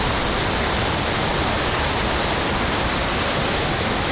八卦力吊橋, Nanzhuang Township - Walking on the suspension bridge
Walking on the suspension bridge, Cicadas, Insects, The sound of birds, stream sound, Binaural recordings, Sony PCM D100+ Soundman OKM II